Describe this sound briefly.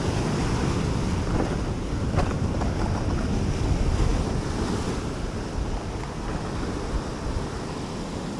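Surf washing and breaking against a rocky shore.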